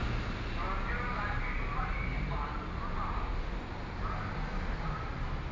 Jilin Rd., Taipei City - on the Road
walking on the road, Environmental sounds, Traffic Sound, Walking towards the north direction
Taipei City, Taiwan, 3 April 2014